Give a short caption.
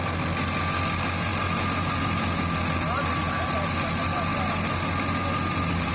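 Tractor diesel engine driving a wheat thresher, both running steadily under load as straw is fed into the drum. A low engine drone runs under a steady high whine.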